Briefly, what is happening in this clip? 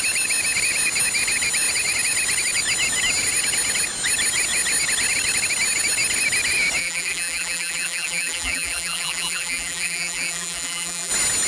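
Dremel rotary tool running at high speed, a steady high whine, as its 1.5 mm end mill cuts the grooves into a car key blank. A wavering, scratchy cutting sound under the whine changes as the key is guided along the copier jig.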